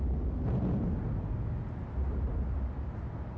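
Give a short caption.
Traffic crossing a busy concrete road bridge overhead, heard from underneath the deck: a continuous deep rumble, almost like industrial white noise, that swells and eases as vehicles pass.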